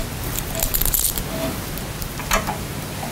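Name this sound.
lab apparatus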